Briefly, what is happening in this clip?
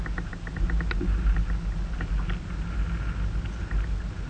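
Steady low hum and rumble aboard a fishing boat on open water.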